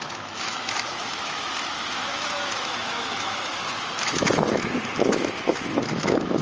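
Wind and rolling noise from a moving bicycle. About three and a half seconds in it turns into loud, irregular wind buffeting on the microphone.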